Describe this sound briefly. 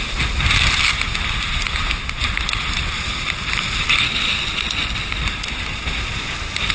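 Heavy storm surf churning and breaking against a rocky sea wall, a steady rushing wash with low rumble, while strong wind buffets the camera microphone.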